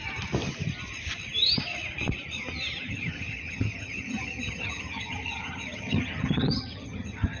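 Rose-ringed parakeets calling over a steady chorus of high, rapid bird chirping, with two loud rising screeches, about one and a half seconds in and about six and a half seconds in. A single sharp knock just after the first screech is the loudest sound.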